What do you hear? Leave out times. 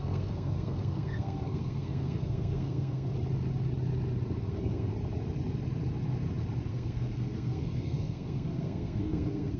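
Diesel engine of a road-rail vehicle running steadily as it pulls a Plasser & Theurer track-tamping work train along rail.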